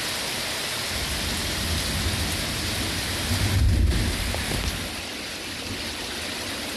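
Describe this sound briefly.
Heavy rain pouring steadily in a thunderstorm.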